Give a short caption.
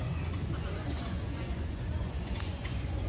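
Insects droning in the background.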